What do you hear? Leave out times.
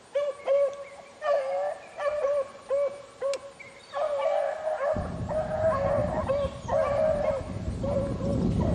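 Beagles baying as they trail a cottontail rabbit.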